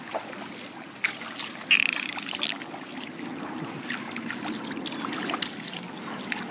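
Pool water splashing and lapping as bottlenose dolphins surface and move at the pool edge, with scattered small splashes and one louder splash-like burst a little over one and a half seconds in.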